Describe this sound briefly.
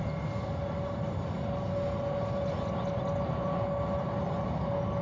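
WAG9 electric locomotive hauling a long freight train: a low rumble of wheels and wagons under a steady high whine, growing slightly louder.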